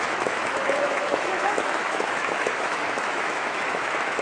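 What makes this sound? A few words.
applause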